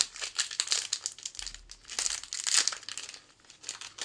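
Foil wrapper of a Sportflics baseball card pack crinkling as it is handled and opened, a run of quick crackles with the loudest near the end.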